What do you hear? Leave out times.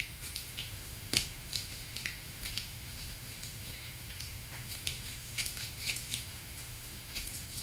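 A Maltipoo chewing a dog chew.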